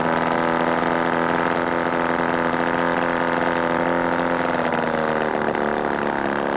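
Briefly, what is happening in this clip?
Wallis autogyro's engine and pusher propeller running.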